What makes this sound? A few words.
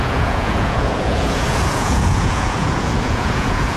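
jet engine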